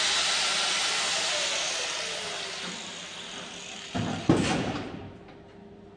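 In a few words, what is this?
power tool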